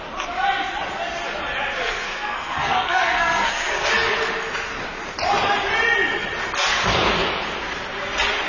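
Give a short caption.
Ice hockey play echoing in a large indoor rink: players calling and shouting to each other, with scattered sharp knocks and thuds of sticks and the puck against the boards.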